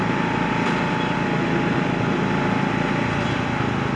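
Small engine running steadily at an even speed, without revving.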